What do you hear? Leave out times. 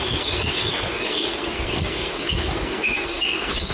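Forest birds singing, with many short overlapping chirps throughout, over a steady background hiss and frequent low bumps on the microphone.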